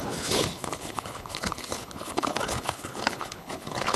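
A folded paper letter being unfolded and handled, rustling and crinkling in irregular quick crackles.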